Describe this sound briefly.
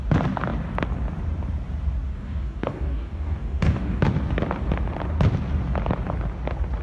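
Aerial fireworks display.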